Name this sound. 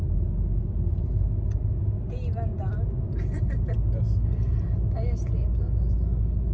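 car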